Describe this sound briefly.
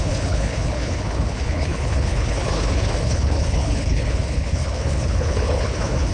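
Freight train of multilevel autorack cars rolling steadily past: a continuous low rumble of the cars with faint clicking of wheels on the rails.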